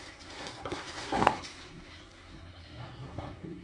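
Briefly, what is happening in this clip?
Unboxing handling: a cardboard box flap is opened and a mini tripod in a plastic bag is slid out and set down, with irregular plastic and cardboard rustling.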